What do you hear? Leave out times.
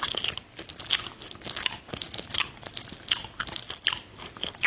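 Close-up mouth sounds of a person chewing a McDonald's burger: quick wet, squishy chewing and smacking that runs on without pause, broken by three brief gaps of silence.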